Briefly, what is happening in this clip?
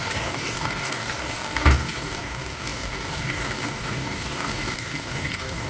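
Chicken pieces deep-frying in hot oil in a frying pan: steady sizzling and crackling.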